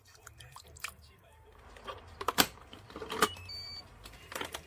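Electric pressure rice cooker being closed and set to sticky-rice mode: sharp clicks and knocks from its lid and controls, the loudest two about two and a half and three and a half seconds in, with a few short, high beeps from the cooker.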